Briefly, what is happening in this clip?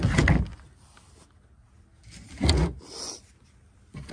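The last few of a quick string of shots from a handheld gun, each answered by the ringing of a struck steel target, which fades out.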